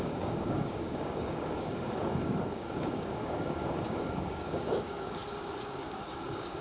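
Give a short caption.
Wind buffeting the microphone of a camera on a moving bicycle, with road noise from the ride.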